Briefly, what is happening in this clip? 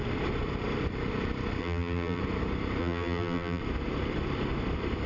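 Yamaha XT660Z Ténéré's single-cylinder engine running steadily under way on a gravel road, mixed with a continuous rush of wind and road noise.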